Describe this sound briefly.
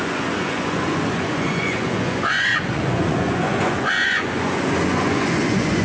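Macaw giving short, loud, harsh squawks.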